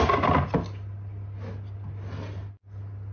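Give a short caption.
Kitchen handling noise: a metal baking tray and a large roasted bone-in beef rib being moved onto a wooden cutting board.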